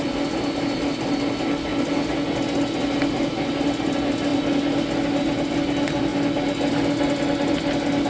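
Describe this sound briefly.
South Bend Turnado engine lathe running with its chuck spinning.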